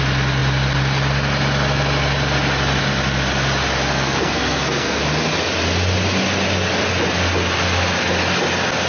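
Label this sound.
diesel train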